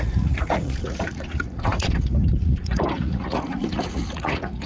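Wind rumbling on the microphone aboard a fishing boat, with scattered light knocks and clicks.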